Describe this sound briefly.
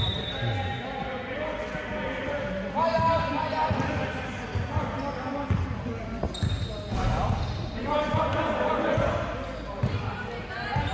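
Basketball game sounds in an echoing gym: a basketball bouncing on the hardwood court amid players' and spectators' voices, with a few short high-pitched tones.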